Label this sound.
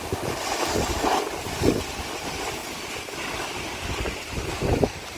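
wind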